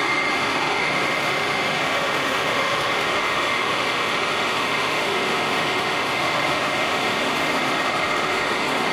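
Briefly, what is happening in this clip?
CNC wood lathe running and shaving a spinning wooden bat blank: a steady machine whine over the hiss of the cutter taking off wood.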